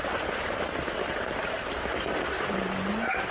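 Steady rain falling on standing floodwater. Near the end an animal calls three times in quick succession, short loud calls that stand out above the rain.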